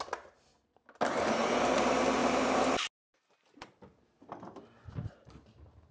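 Countertop blender running for about two seconds, blending a protein shake, then cutting off suddenly. A few faint knocks follow.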